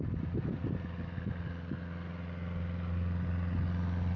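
The 150 hp four-cylinder engine and propeller of a 1969 American Champion 7GCAA Citabria running steadily, growing louder from about halfway through as the plane powers up and rolls for takeoff. Several low thumps in the first second and a half.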